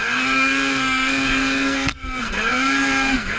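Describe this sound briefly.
Arctic Cat M8 snowmobile's turbocharged two-stroke engine revving up and down in quick repeated throttle blips, with a few longer held runs at steady revs.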